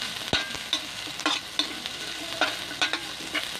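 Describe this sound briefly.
Garlic, onion and ginger sizzling in oil in a metal wok, with a metal spoon scraping and clacking against the pan as they are stirred: a steady sizzle with frequent sharp clicks.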